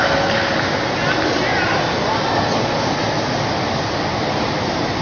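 A steady, even rushing noise with no clear rhythm, after a brief tail of announcer speech at the start.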